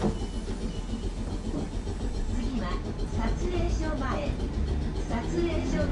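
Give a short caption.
Keifuku Mobo 621 tram running on the rails, heard from inside the cab: a steady rumble of wheels and running gear.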